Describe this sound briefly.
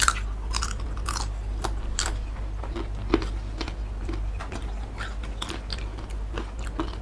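Close-miked eating sounds of two people chewing and slurping saucy fried noodles and satay, with many small wet mouth clicks.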